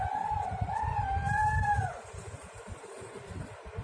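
A rooster crowing once: a single drawn-out call a little over two seconds long that wavers in pitch and drops off at the end.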